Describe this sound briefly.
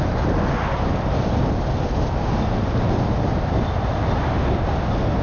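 Steady road and wind noise from a moving car.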